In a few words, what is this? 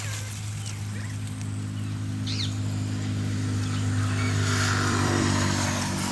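engine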